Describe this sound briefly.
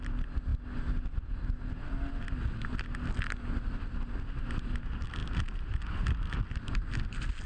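Jet ski engine running steadily at speed, a low drone with a slightly wavering tone, under wind buffeting the microphone and frequent short knocks.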